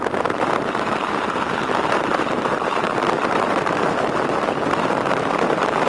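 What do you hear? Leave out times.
de Havilland Tiger Moth biplane in flight: its Gipsy Major four-cylinder engine runs steadily under a heavy, even rush of slipstream over the open cockpit, heard from the pilot's helmet.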